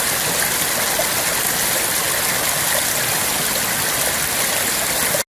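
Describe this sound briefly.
Shallow forest brook running over a stony bed.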